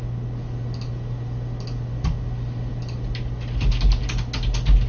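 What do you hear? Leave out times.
Typing on a computer keyboard, soft and close.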